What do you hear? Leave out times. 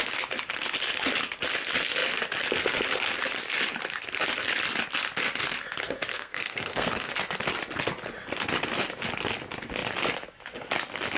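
Sealing wrap being torn off a boxed perfume and crumpled in the hands.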